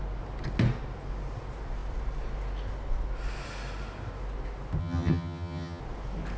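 A single sharp knock about half a second in, then a softer knock near the end, over a steady low room hum.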